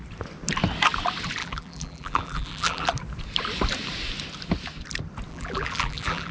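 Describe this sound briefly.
Kayak paddle dipping into and pulling through calm river water.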